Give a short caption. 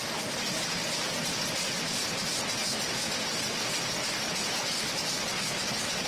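Steam locomotive running along the line, steam hissing steadily from low beside its running gear over the rapid clatter of its wheels on the rails.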